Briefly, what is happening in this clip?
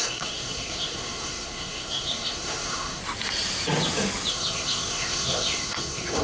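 Small birds chirping in clusters of short, high notes.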